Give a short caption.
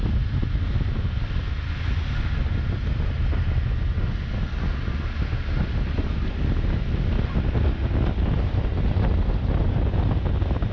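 Wind buffeting the microphone of a camera on a moving motorcycle, a steady low rumble throughout.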